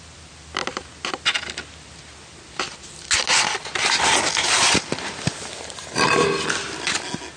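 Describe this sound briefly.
Handling noises of a wooden log and hand tools.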